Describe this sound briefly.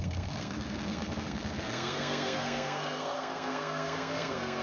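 Street drag cars' engines.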